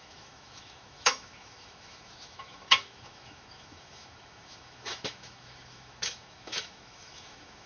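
Scattered sharp clicks and knocks of hand tools and loose parts being handled, about six in all, the loudest with a brief metallic ring a little over two and a half seconds in.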